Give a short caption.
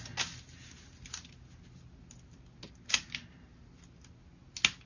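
Paper and wax paper being handled while stickers are placed.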